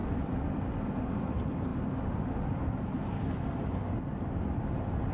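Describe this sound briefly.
A boat's engine running steadily underway, a constant drone with a steady hum, mixed with wind on the microphone.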